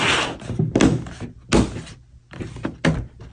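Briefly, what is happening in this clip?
Plastic bottom cover of a Dell G15 5511 laptop being pressed down and snapped onto the chassis: an irregular run of sharp clicks and thunks as its clips catch, with hands rubbing over the panel between them.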